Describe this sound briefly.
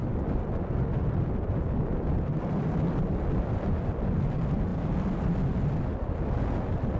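Wind buffeting the microphone of a camera moving fast down a dirt trail, mixed with the rumble and rattle of the ride over rough ground. It is a steady, loud noise with no engine note.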